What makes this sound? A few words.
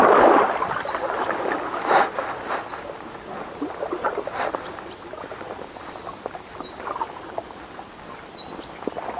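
wading water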